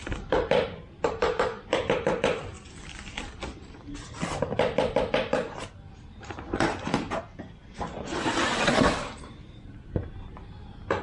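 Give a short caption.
Plastic bag and cardboard packaging being handled and pulled off a durian.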